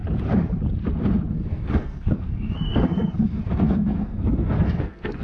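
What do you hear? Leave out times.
Wind buffeting the microphone of a camera mounted in a small sailing dinghy, with water splashing and slapping against the hull in irregular gusts and bursts.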